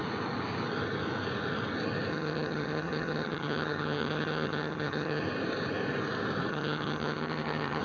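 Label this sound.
blowtorch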